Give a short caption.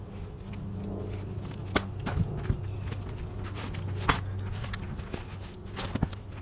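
Footsteps on a roof and scattered sharp knocks from a roofer moving and handling tools, heard over a steady low hum.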